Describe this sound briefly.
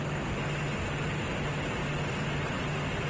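Mark VI patrol boat running at speed: a steady low drone from its twin diesel engines under a loud rush of wake water and wind.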